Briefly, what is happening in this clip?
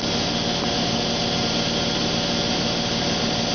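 Electrolux front-loading washing machine spinning at its maximum speed: a steady whirring hum with a few fixed tones over it and no rattling or knocking, the sign of a stacked washer-dryer standing steady on antivibration feet.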